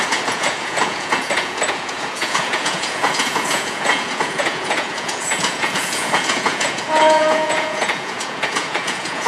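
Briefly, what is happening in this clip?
Passenger coaches rolling past at close range, their wheels clicking over the rail joints in a rapid clickety-clack that slowly fades as the train pulls away.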